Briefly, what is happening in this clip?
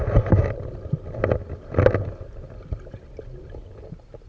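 Muffled underwater water sounds: irregular swishes, gurgles and thumps from a swimmer moving, with bubbles.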